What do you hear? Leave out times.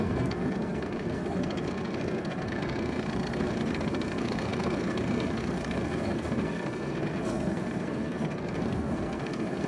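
Steady running noise heard from inside a passenger carriage of an electric train: an even rumble of wheels and motors.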